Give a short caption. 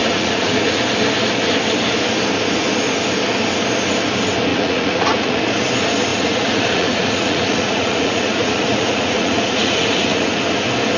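Spray booth extractor fan running steadily, with the hiss of an airbrush spraying at reduced air pressure in bursts that stop briefly a few times as the trigger is released.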